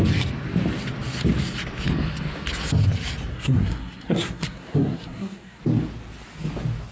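Footsteps walking at a steady pace on a steel ship's deck, about one step every 0.7 seconds, with a faint scuffing between steps.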